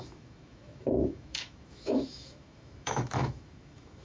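Metal faucet parts, brass nuts and chrome cross handles, being set down into a plastic tub of soaking liquid: a few separate soft knocks and clicks about a second apart, with two quick knocks near the end.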